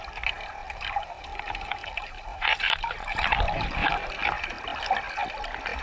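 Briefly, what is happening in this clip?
Water sloshing and bubbling around a snorkeler's camera, with many scattered small clicks and a few louder splashy bursts.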